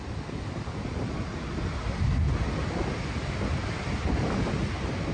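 Storm surf rushing steadily, with wind gusting on the microphone; a louder low surge about two seconds in.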